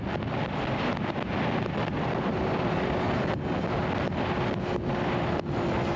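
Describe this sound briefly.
Yamaha R1's inline-four engine running at a steady cruise, under heavy wind rushing over the microphone.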